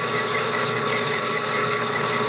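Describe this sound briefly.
Metal lathe running with a pair of 3D-printed plastic bevel gears meshing on it, the large gear on the spindle at about 270 RPM driving the small one on a drill bit: a steady whir with a fine gear-tooth buzz.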